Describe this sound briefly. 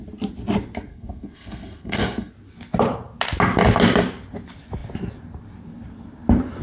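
Plastic cell holder and metal cell strips of a DeWalt Flexvolt battery pack being pried apart with a screwdriver: irregular clicks, snaps and knocks.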